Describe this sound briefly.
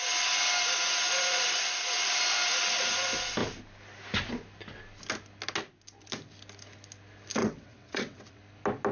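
CNC router spindle with a steady whine.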